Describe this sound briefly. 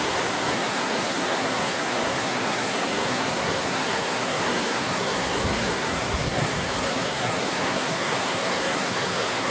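Waterfall pouring into a plunge pool: a steady, even rush of falling water that does not let up.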